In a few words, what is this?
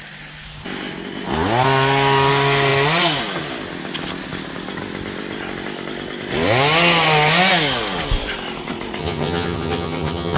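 chainsaw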